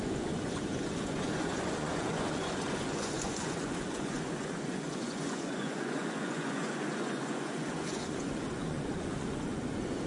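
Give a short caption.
Sea waves washing onto the beach, with wind buffeting the microphone.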